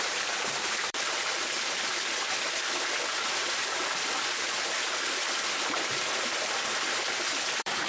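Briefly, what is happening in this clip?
Steady rush of stream water and a small waterfall.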